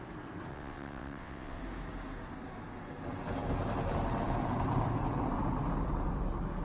Tyrševa ulica, Gregorčičeva ulica, Maribor, Slovenia - corners for one minute
one minute for this corner - tyrševa ulica and gregorčičeva ulica